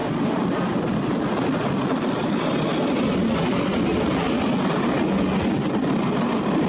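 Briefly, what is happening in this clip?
Passenger train rolling through the station, a steady rumble of wheels on rail.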